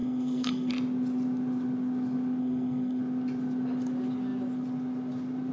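A steady low electrical hum from a kitchen appliance, with a couple of sharp clicks about half a second in and a few faint ticks later.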